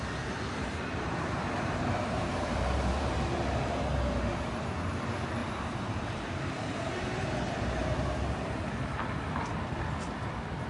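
City street traffic: passing cars with a steady rumble of engines and tyres, swelling about three seconds in and again near eight seconds.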